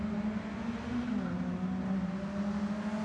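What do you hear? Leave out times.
Race car engines revving hard, their pitch climbing and dropping through gear changes as the cars race past, with tyre squeal as they slide.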